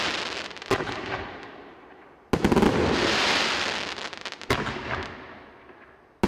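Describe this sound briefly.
A 100-shot 30 mm fan fireworks cake firing.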